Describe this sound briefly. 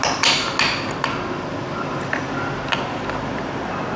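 Hard plastic pieces of a Play-Doh ice cream playset clicking and knocking as they are handled and set down.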